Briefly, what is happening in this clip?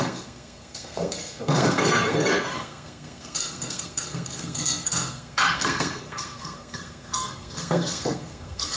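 Steel clamps being handled and set against a steel frame: irregular metallic clanks, knocks and rattles as a clamp post is dropped through the table and tightened against the frame rail.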